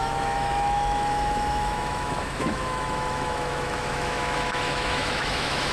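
Mercedes-Benz convertible's power soft-top mechanism folding the fabric roof away: a steady motor whine with a single clunk about two and a half seconds in, the whine dropping away near the end as the roof settles into the stowed position.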